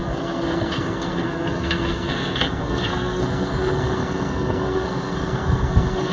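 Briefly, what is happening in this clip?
A Mercedes tipper truck's diesel engine runs steadily while the hydraulic tipping ram raises the loaded body.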